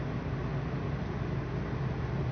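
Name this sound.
machine hum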